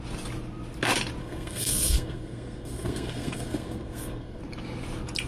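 Cardboard box being handled by hand: a sharp tap about half a second in, then a brief scrape ending in a soft thump, followed by light rustling.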